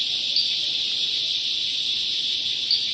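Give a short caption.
Evening chorus of insects shrilling steadily in a high band.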